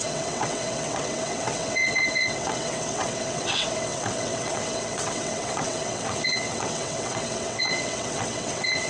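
Life Fitness treadmill running at walking speed: a steady motor whine with regular footfalls on the belt about twice a second. The console beeps as its buttons are pressed, three quick beeps about one and a half seconds in and a few more near the end.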